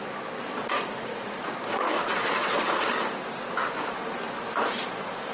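Metal tweezers handling a copper wire pendant in a plastic tub of liver of sulfur solution: a sharp click about a second in and another near the end, with about a second of scraping and rustling between them.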